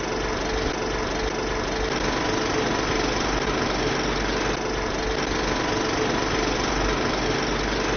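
Film projector running: a steady mechanical clatter with a faint constant whine.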